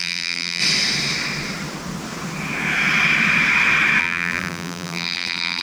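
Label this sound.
breathing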